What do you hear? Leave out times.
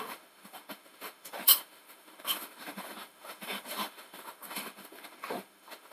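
Wooden spatula stirring and scraping thick chicken curry in a non-stick pan: faint, irregular scrapes and soft wet clicks.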